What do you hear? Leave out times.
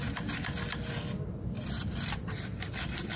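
Dry toothbrush bristles scrubbing dust off a computer motherboard in rapid back-and-forth strokes.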